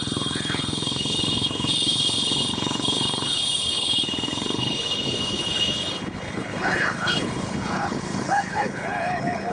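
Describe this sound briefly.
A pack of motorcycles running together as they escort a bullock cart, growing louder as they approach, with men's voices shouting over the engines.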